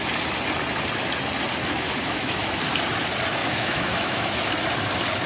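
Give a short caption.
Water spilling along a stone wall into a koi pond, a steady rush of running, splashing water.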